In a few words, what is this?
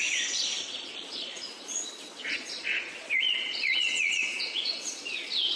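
birds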